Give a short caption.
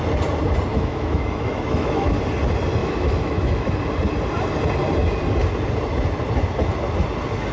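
ICF passenger coaches, double-deckers and a single-deck coach at the rear, rolling past close by, their wheels clattering in a rapid, uneven run of clacks.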